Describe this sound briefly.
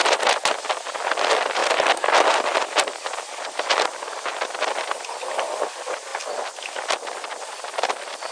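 Scrap and rubbish being gathered up: irregular clatter, knocks and rustling throughout, thin and with no low end.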